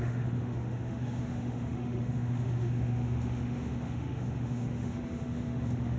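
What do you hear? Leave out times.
Steady low machine hum over a constant background hiss.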